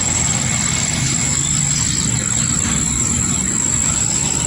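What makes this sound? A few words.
rooster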